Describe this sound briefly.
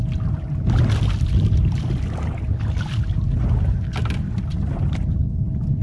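Small fishing boat on the water.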